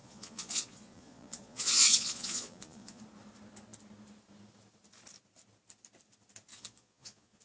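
A German shepherd chewing and crunching dry food while lying down, in quick irregular clicks, with a louder rustling crunch about two seconds in; the clicks thin out in the second half.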